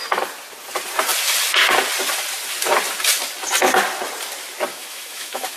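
Irregular rustling and crackling of dry leaves and twigs underfoot as a red deer stag shifts on the woodland leaf litter, loudest twice, around one and a half and three and a half seconds in. A bird chirps once, faintly, near the start.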